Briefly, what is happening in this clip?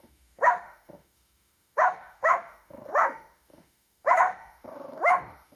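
A dog barking repeatedly: about a dozen short, sharp barks, many coming in quick pairs.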